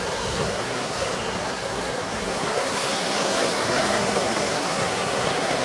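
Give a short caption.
Hurricane-driven ocean surf breaking steadily.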